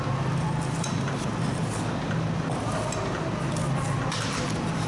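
Thin-bladed knife cutting the meat out between pork rib bones on a wooden cutting board: soft rubbing and scraping, with a few faint clicks in the middle and near the end, over a steady low background hum.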